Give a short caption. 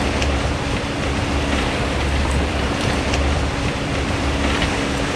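Boat's outboard motor running steadily at trolling speed, a constant hum over the wash of the wake, with wind buffeting the microphone in a pulsing low rumble.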